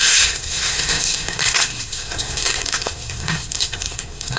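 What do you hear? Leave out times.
Blocks of gym chalk and dried dyed cornstarch being broken and crumbled by hand. A steady gritty crunching runs throughout, broken by sharp snaps at irregular moments as chunks crack apart.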